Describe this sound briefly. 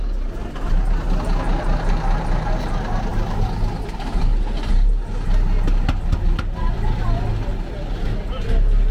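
Low, steady rumble of a large vehicle's engine running close by, under street noise and voices.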